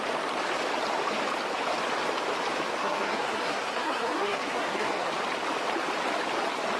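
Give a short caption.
Steady rush of a shallow stream running over rocks.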